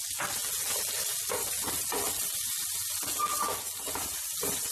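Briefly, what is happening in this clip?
Sliced red onions sizzling in melted butter and oil in a non-stick frying pan, with repeated scraping strokes of a wooden spatula stirring them.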